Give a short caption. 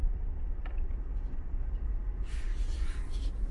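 Car driving, a steady low rumble of road noise.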